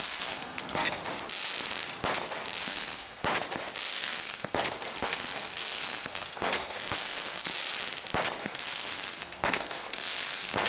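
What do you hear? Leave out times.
Weco Ipanema roman candle combination firework firing. It opens with a steady hiss that slowly fades, with one sharp pop.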